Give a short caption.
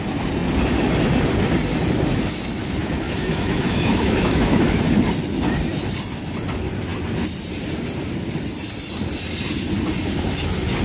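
Freight cars of a CSX manifest train rolling past close by: a steady loud rumble of wheels on rail, with high-pitched wheel squeal coming and going and occasional clacks over rail joints.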